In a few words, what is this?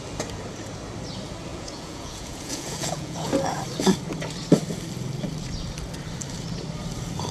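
bag handling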